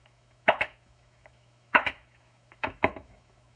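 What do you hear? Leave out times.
Pneumatic staple gun firing staples one at a time through a motorcycle seat cover into the plastic seat pan: about two dozen sharp shots at irregular intervals, some in quick pairs. A low steady hum runs underneath.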